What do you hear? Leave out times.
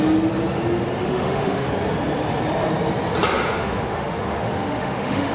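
Hankyu Kyo-train, a converted 6300-series electric train, pulling out of the platform: steady running and wheel noise on the rails.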